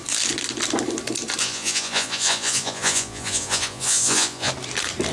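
Foil wrapper of a Yu-Gi-Oh Metal Raiders booster pack crinkling as it is handled and opened by hand: a dense run of small crackles.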